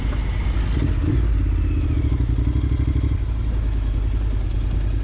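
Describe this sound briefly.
Motorcycle engine running as the bike rides slowly through city traffic, picked up by the rider's onboard camera, with a steady low rumble.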